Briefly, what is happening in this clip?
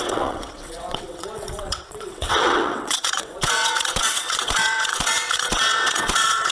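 A string of gunshots at steel targets, each hit ringing out as a metallic clang.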